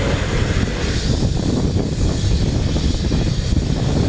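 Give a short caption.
Eurocopter EC135 rescue helicopter running up on the ground.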